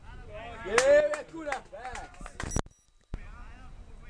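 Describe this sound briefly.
Voices of people calling out and talking at a baseball game, with scattered sharp knocks and clicks.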